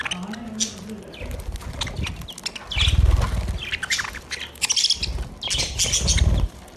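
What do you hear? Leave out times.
A flock of budgerigars chirping and chattering while feeding, many short high chirps overlapping throughout, with several brief wing flutters as birds fly in close.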